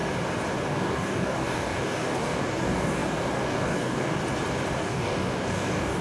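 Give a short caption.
Flour packing machinery running, a steady, loud machine noise with a constant high whine over a low hum.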